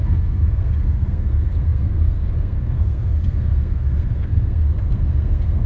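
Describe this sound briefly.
Steady low rumble of a car driving along an unpaved lane, heard from inside the cabin.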